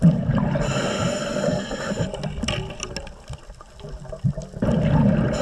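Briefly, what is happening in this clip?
Underwater breathing of a scuba diver.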